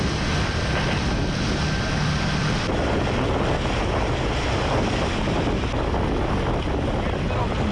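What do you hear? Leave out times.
Yamaha jet ski's engine running steadily at speed, with wind buffeting the microphone and water rushing past the hull.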